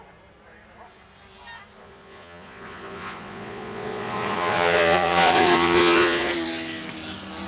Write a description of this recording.
British Motorcycle Grand Prix 2006 ... MotoGP warm up ... one point stereo mic to mini-disk ...